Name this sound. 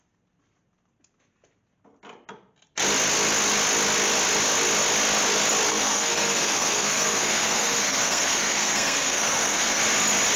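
power tool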